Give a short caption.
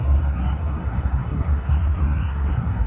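Outdoor ambience: a steady low rumble, with small birds chirping faintly and repeatedly over it.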